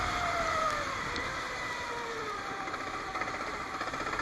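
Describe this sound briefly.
Racing kart engine at full throttle, its pitch climbing steadily down the straights and dropping each time the driver lifts off for a corner, several times over.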